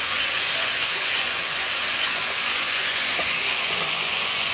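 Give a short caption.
Curry paste frying and sizzling in a stainless-steel pot while a metal spoon stirs and scrapes it, as it cooks down until the oil separates and the curry turns grainy.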